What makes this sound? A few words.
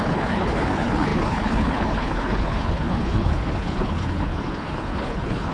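traffic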